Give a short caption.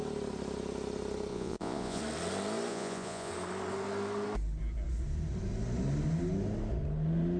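Porsche 911 GTS flat-six engine running as the car pulls away, its pitch rising slowly.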